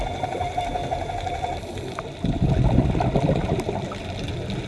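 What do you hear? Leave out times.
Scuba diver's breathing heard underwater through the regulator.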